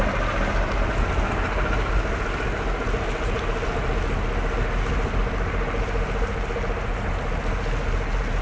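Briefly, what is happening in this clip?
A boat's engine running steadily: a low rumble with a faint hum.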